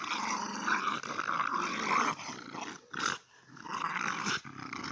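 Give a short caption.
Dogs growling in rough play while tugging at a stick between them: long growls broken by short pauses.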